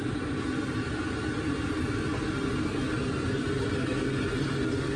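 A machine running with a steady low hum.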